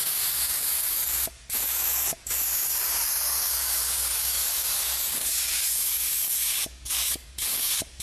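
Compressed air hissing from a blow nozzle as it blasts dust and loose debris out of a crack in concrete: long steady blasts, then a run of short bursts near the end.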